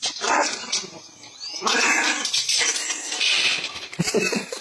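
Small dog barking in a run of loud, irregular outbursts, the first about half a second in and others around two, three and a half and four seconds in.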